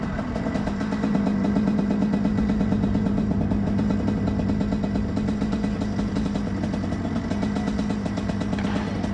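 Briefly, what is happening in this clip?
Junior Rotax kart's 125 cc single-cylinder two-stroke engine running at a steady pitch.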